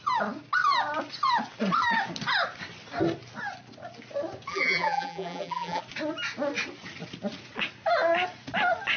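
Young puppies yipping and whining: a rapid string of short, high calls that mostly fall in pitch.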